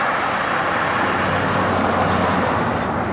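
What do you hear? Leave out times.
Pickup truck towing an enclosed cargo trailer driving past on the road.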